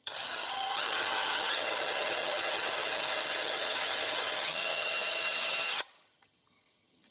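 Handheld power drill with a small twist bit boring a shallow hole partway into an acrylic sheet. The motor whines steadily for about six seconds, stepping up in pitch twice, then stops suddenly.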